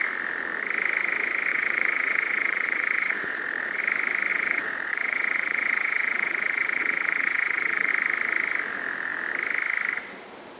Notre-Dame-de-Monts, France - Solo insect in the forest
Une après midi au bord d'un chemin dans la forêt.
i guess its an insect, nope ?
/zoom h4n intern xy mic
16 January 2016